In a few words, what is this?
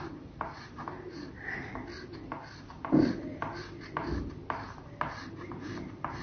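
pen on paper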